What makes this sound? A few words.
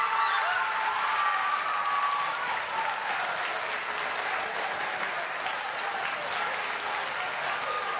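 applause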